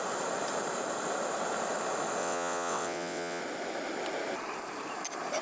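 Portable gas canister stove burning at full flame with a steady, loud hiss while heating a kettle. A few sharp clicks come near the end.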